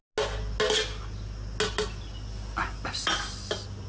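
Metal ladle clanking and scraping against a large metal cooking pot and serving tray as cooked rice is scooped out, a ringing clank every half second or so. The sound cuts out for a moment just after the start.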